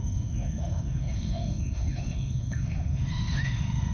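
A steady high insect whine with several short bird chirps over it, most of them in the second half, above a constant low rumble.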